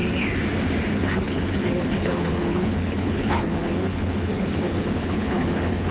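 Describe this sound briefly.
Steady, loud hum of a jet airliner's cabin, with indistinct voices talking over it.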